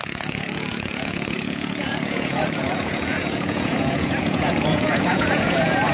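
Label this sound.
boat engine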